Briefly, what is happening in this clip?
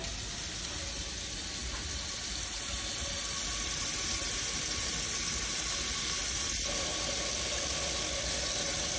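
Tap water running steadily into a stainless steel sink during handwashing.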